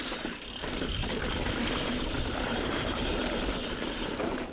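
Wind rushing over the camera microphone, with the rumble and rattle of a Yeti SB140 mountain bike rolling fast down a dirt and rock trail; it eases near the end.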